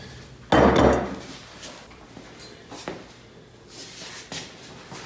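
Two sharp knocks of dishes on a wooden table about a second in, followed by a few faint clicks.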